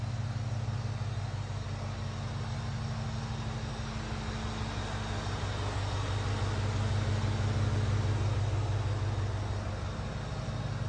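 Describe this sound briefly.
1979 Ford's swapped-in Ford SVT Lightning V8 idling steadily.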